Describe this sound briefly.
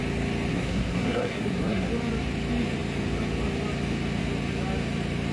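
Indistinct voices of people praying aloud over a steady low hum.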